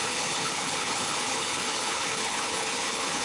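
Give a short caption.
Sawmill band saw blade ripping lengthwise through a decayed teak log: a steady, hissy cutting noise.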